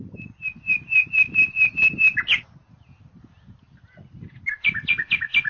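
A songbird singing two phrases of rapid, repeated high whistled notes. The first is about ten notes at roughly five a second, ending in a quick flourish. After a pause of about two seconds comes a shorter phrase of about five notes.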